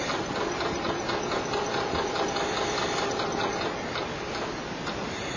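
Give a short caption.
Home sewing machine running a straight stitch through two layers of cotton fabric.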